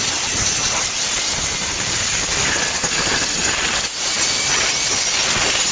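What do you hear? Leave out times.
Angle grinder with a thin cut-off disc cutting through a steel knife blank held in a vise.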